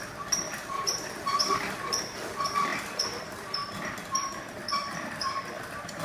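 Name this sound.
silk reel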